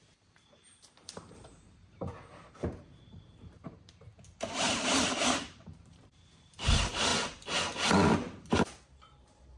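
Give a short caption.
Cordless drill driving wood screws into two glued layers of plywood, pinning them together while the glue sets.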